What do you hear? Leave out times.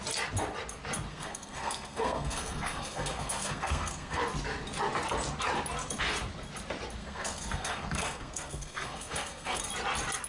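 Two dogs, a Bernese Mountain Dog and a tan short-haired dog, play-fighting: irregular dog noises mixed with scuffling of paws and bodies, coming in bursts throughout.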